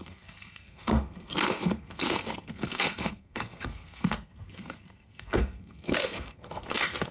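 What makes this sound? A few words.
slime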